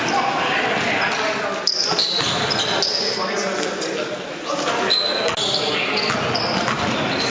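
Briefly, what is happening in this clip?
Live game sound on a hardwood basketball court: a basketball bouncing as it is dribbled, with players' voices, in a large gym.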